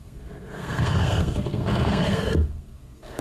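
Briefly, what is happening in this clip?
Cardboard shipping box handled and opened by gloved hands: tearing, scraping of cardboard, and some crinkling of plastic and paper, in irregular bursts with sharp clicks and a few brief pauses.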